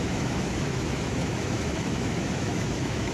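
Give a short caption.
Steady rushing of flowing water.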